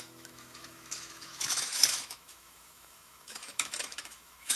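Hard plastic toy parts clattering and rattling against a plastic track in three short bursts, about a second and a half apart.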